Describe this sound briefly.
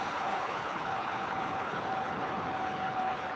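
General Electric CF34 turbofan engines of a taxiing Embraer 190 jet airliner.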